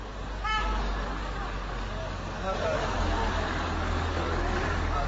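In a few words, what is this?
car horn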